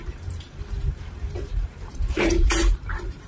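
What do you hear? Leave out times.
Close-miked eating sounds of ogbono soup and cocoyam fufu eaten by hand: scattered wet, sticky smacks and clicks.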